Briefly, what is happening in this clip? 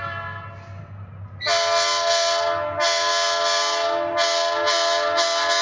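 Diesel locomotive's air horn blowing a chord of several tones.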